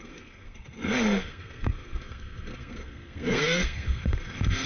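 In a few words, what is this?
dirt bike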